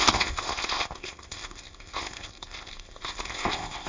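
Clear plastic bag of soft-plastic ribbon tail worms crinkling as it is handled, with scattered crackles.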